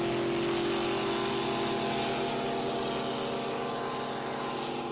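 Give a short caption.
Racing boat engines at full throttle.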